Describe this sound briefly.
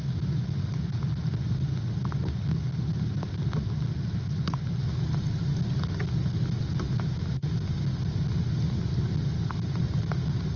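Hailstorm at an osprey nest: a steady low rumble with scattered sharp ticks of hailstones striking the nest and the camera.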